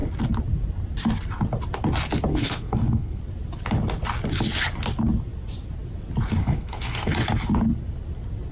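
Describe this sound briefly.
Pages of a K-pop album's photo book being turned by hand.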